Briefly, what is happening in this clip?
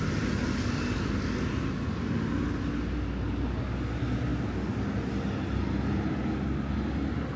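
Road traffic going by steadily, engines and tyres swelling and easing.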